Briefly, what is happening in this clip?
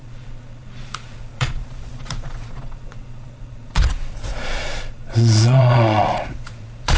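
Typing on a computer keyboard, with keystrokes in irregular clusters.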